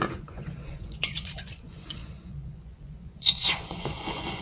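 Aerosol can of whipped cream spraying with a hiss, starting about three and a half seconds in and lasting about a second and a half. A short knock comes at the very start.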